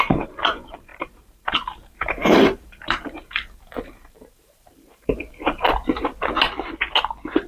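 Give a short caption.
Close-miked chewing and lip-smacking of a person eating pork steak and sausage, in irregular clusters of sharp clicks with brief pauses.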